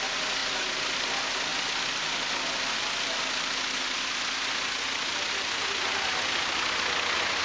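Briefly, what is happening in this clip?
Vegetable flume washer running: water pouring and splashing steadily over a mechanical hum from the machine's vibrating shaker motors.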